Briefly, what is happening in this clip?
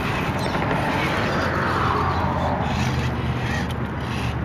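Scale RC crawler's electric motor and gears whining in rising and falling spells as it claws up a loose gravel pile, with stones crunching and clicking under the tyres.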